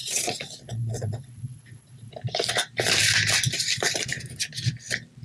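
Paper banknotes rustling and a clear plastic cash envelope crinkling as bills are slipped into it, loudest a little past halfway.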